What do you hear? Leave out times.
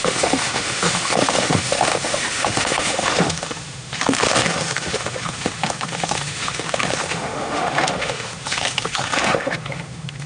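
Blocks of dry red dirt being crumbled and smashed by hand into a basin of soapy water: gritty crunching and crumbling, with dirt pouring and splashing into the water and sloshing as the wet lumps are dipped and squeezed.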